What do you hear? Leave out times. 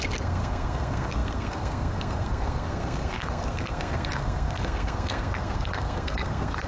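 Siberian husky chewing a whole raw mackerel: irregular crunches as its teeth work through the fish, over a low steady rumble.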